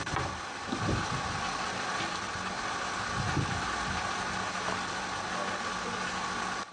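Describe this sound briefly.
Thickness planer cutting a pine board as it is fed through: two long passes of cutting noise.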